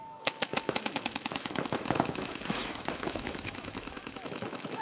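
Paintball markers firing rapid strings of shots, about ten a second, with several guns overlapping. A brief steady tone sounds just before the shooting starts, about half a second in.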